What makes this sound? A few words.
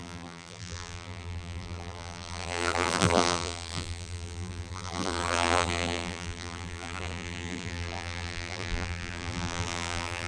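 sea waves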